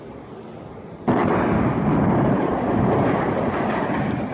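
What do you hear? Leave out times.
Demolition charges going off in an unfinished 18-storey concrete skeleton high-rise.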